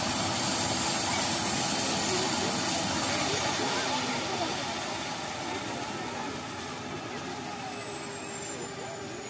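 Eurocopter AS365 Dauphin twin-turbine helicopter winding down on the ground after shutdown. The rotor and engine rush fades steadily while a thin high turbine whine falls slowly in pitch.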